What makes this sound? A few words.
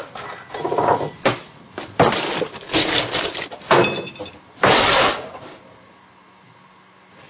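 door slam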